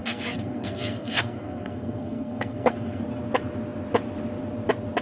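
A woman making soft lip-smacking kisses close to the microphone: about eight short, sharp smacks, irregularly spaced, after a breathy rustle in the first second and a half. A faint steady hum runs underneath.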